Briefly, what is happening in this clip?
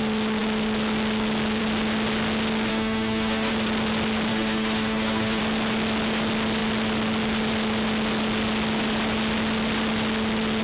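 Parkzone T-28 Trojan RC plane's electric motor and propeller, recorded from a camera on the plane: a steady, loud buzzing drone over a heavy rush of airflow noise.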